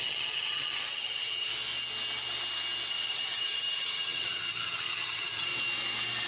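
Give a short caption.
Table saw running with a steady high whine while ripping a strip of zebrawood.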